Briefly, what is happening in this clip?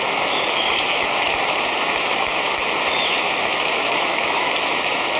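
A large concert-hall audience applauding steadily, with a few scattered cheers.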